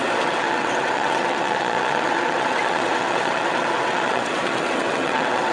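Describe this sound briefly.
MAZ snowplough truck heard from inside its cab while it drives: the diesel engine and drivetrain run steadily under a dense mechanical rattle.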